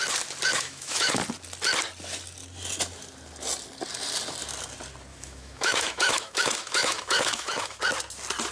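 A string of sharp snaps and crunches during an airsoft game in woodland: airsoft gun shots and feet on dry leaf litter. It goes quieter for a few seconds in the middle, then comes back as a quick run of about three a second.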